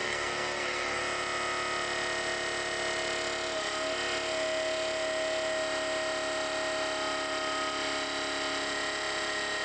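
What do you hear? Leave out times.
Hitachi PA2000VH Airpunch inverter air compressor running: a steady motor-and-pump hum with several held whining tones.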